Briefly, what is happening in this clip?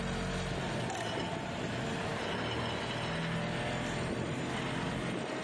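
Excavator-mounted vibratory sheet-pile hammer and the excavator's diesel engine working a steel sheet pile.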